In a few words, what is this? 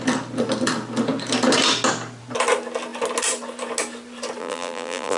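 hand tools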